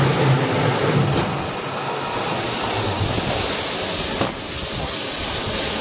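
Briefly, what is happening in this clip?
Log debarking machine running with a log turning between its rollers, making a loud, steady machine noise.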